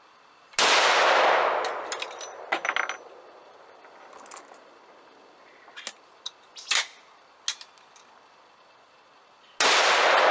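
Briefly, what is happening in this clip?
.357 Magnum rounds fired from a 12-gauge break-action single-barrel shotgun through a Chiappa X-Caliber .357 adapter insert.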